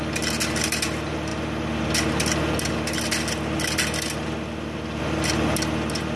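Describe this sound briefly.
Farm tractor engine running steadily under a fast, irregular clatter of rattles.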